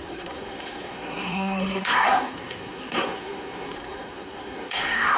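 Scattered light metal clinks and knocks of kitchen utensils against a cooking pot, with a short pitched call or voice about one and a half seconds in.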